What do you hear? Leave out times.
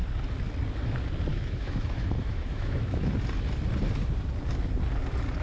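Wind buffeting the microphone of a camera on a moving mountain bike: a loud, steady rumble, with scattered knocks and rattles from the bike running over rough trail.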